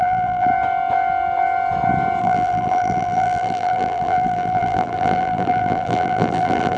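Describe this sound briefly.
Matsuyama city tram car rolling over a rail crossing point where its line crosses the suburban railway. The rolling noise builds.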